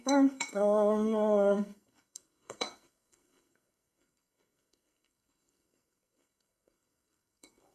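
A man hums a few wordless notes and holds the last one with a wavering pitch. A metal spoon clinks against a ceramic cereal bowl about two seconds in, and faintly once more near the end.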